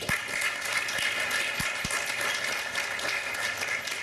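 Audience applauding, a steady dense clapping. A few dull low thumps stand out in the first two seconds.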